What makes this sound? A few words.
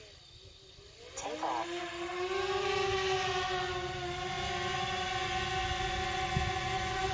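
drone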